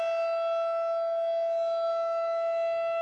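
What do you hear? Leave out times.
Federal Signal 2001-SRN single-tone rotating warning siren sounding the steady alert signal for a test.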